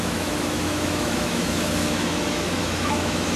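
Ship engines running with a steady low drone, a few steady low tones over an even hiss.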